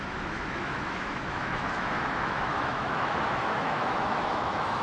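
Jet engine noise from a twin-engine Boeing 777 freighter climbing away after takeoff, a steady roar that swells slightly about one and a half seconds in.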